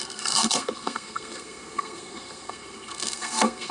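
Cleaver chopping lemongrass stalks on a thick wooden chopping board: a few chops in quick succession about half a second to a second in, then one sharp, loud chop near the end.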